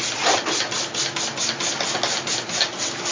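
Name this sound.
spray bottle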